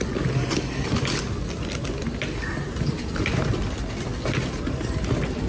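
Cycle rickshaw rolling along a lane, its frame and chain rattling with a sharp click or knock about once a second.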